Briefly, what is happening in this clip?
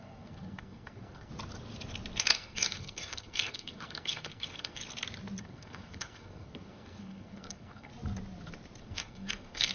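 A small dog chewing and crunching raw cabbage leaves, in irregular runs of crisp, wet crunches with short pauses between mouthfuls.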